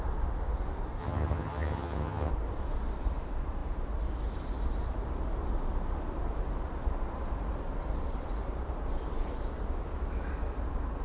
Kasteelheuvel, Bronkhorst, Netherlands - Kasteelheuvel, Bronkhorst
Birds, road and river traffic in distance.
Soundfield Microphone, Stereo decode.